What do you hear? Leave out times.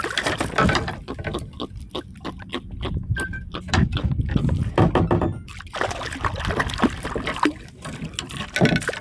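Water splashing beside a kayak as a small hooked fish thrashes at the surface and is grabbed by hand, with irregular knocks and taps on the hull.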